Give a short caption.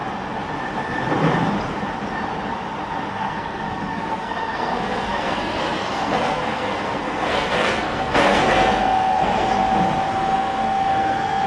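E231 series electric multiple unit train running, a steady rumble of wheels on rail. It has a couple of sharp knocks.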